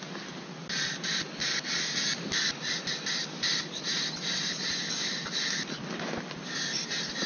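A bird calling in a rapid series of short, high notes: one long run, then a shorter run near the end.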